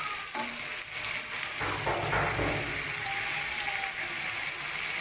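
Chopped onions with garlic, ginger and green chilli paste sizzling in hot oil in a frying pan, being sautéed until the raw garlic smell is gone. A spatula stirs through them, with a louder stir-and-scrape about two seconds in.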